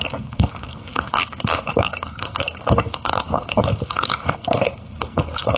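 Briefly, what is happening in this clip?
Close-miked gulping and swallowing of a drink from a glass mug: a steady run of irregular wet gulps and throat clicks.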